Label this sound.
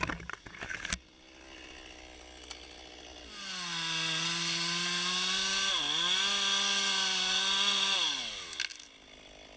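chainsaw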